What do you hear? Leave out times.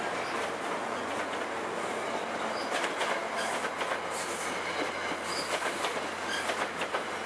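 NJ Transit F40PH2-CAT diesel locomotive and its passenger coaches rolling past, with steady wheel and rail noise.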